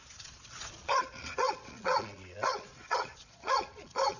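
Blue XL bully puppy barking: about seven short, high barks, roughly two a second, starting about a second in.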